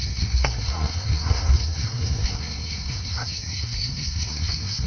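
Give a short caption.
Insects chirping in a steady, high, finely pulsing drone.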